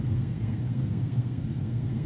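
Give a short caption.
Cabin noise of a Boeing 777-200ER on descent: a loud, steady low rumble of engines and airflow heard from a window seat by the wing.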